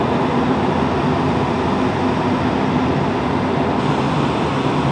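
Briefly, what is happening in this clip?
Boeing C-17 Globemaster III's Pratt & Whitney F117 turbofan engines running on the flight line: a steady, even rush of jet noise.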